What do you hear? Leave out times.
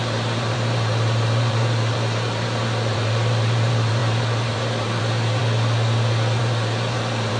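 Cabin drone of a Cessna 310Q's two six-cylinder piston engines and propellers in cruise flight, a steady low hum under a broad rush of noise.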